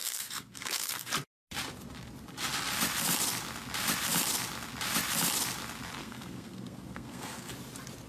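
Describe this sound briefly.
Slime squeezed and kneaded by hand, crackling and squishing.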